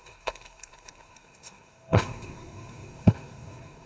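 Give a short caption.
Sharp clicks and knocks of a screwdriver and small screws being handled against a multimeter's circuit board and plastic case during reassembly.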